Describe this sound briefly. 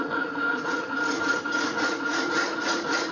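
Rapidor power hacksaw running.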